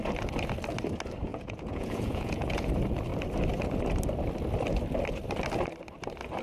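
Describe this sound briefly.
Downhill mountain bike clattering down a rocky trail.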